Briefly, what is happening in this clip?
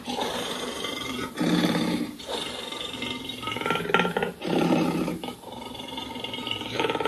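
Werewolf roars and growls.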